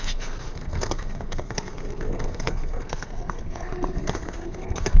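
Typing on the keyboard of a 2011 13-inch MacBook Pro with two fingers: an uneven run of key clicks, with a heavier thump about five seconds in.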